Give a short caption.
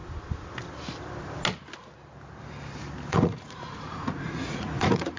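Underhand chop.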